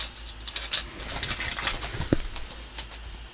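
Foil trading-card pack wrapper crinkling and rustling in the hands as the stack of cards is slid out of it, with a brief low knock about halfway through.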